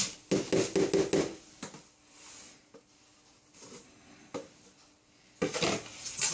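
Wooden spoon knocking and scraping against a stainless steel mixing bowl as sticky dough is stirred and flour worked in. A quick run of sharp knocks opens it, a few faint taps follow, and another cluster of clatter comes about three-quarters of the way through.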